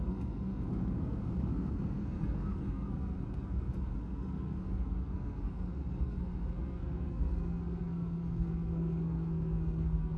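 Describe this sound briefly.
Airbus A321 cabin noise while taxiing after landing: the jet engines at idle give a steady hum over a low rumble, with a couple of faint clicks.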